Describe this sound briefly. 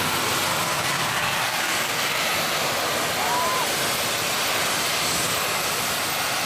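A jet suit's small jet engines, mounted on the arms and back, running with a loud, steady rushing noise as the pilot hovers in the air.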